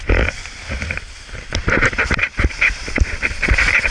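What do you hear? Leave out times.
Skis hissing and scraping over soft spring snow on a downhill run, with wind rumbling on the microphone and frequent knocks from bumps in the snow.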